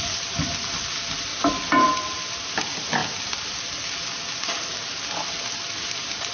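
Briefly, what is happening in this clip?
Sliced onions sizzling in olive oil in a nonstick frying pan as they cook down.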